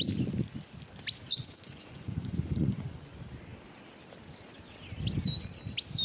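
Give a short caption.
A run of high, clear whistled notes: two quick rising-and-falling sweeps, a rapid trill.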